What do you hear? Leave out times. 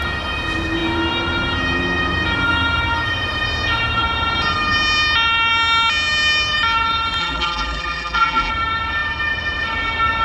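German two-tone ambulance siren (Martinshorn) sounding on an emergency run, alternating steadily between a high and a low tone over a low traffic rumble.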